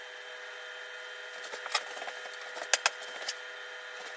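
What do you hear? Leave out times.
Metal spoon and fork clinking and scraping against a cast-iron skillet and a glass baking dish as stuffing is scooped out and spread, in many short sharp clicks.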